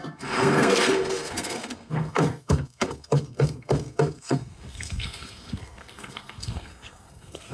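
Hardened salt crust over a baked sturgeon being cracked open: about nine sharp knocks in quick succession, after a brief rasping noise near the start, followed by quieter crumbling and scraping of salt.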